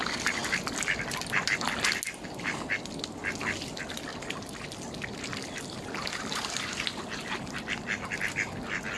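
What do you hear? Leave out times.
Mallard ducks quacking in quick runs of short calls that come and go, over a steady background hiss.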